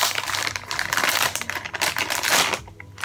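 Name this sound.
foil bag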